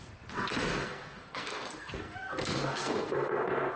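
A door slammed shut about a second in, followed by a second sharp knock, likely the latch, under half a second later; people laugh and call out afterwards.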